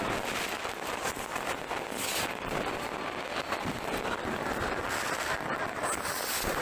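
Many fireworks and firecrackers going off at once: a dense, unbroken run of overlapping bangs and crackles from aerial shells bursting overhead.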